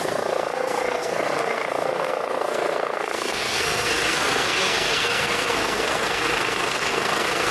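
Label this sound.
helicopter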